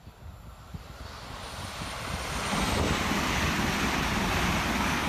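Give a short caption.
Irish Rail 22000 Class InterCity Railcar (ICR) diesel multiple unit passing along the platform.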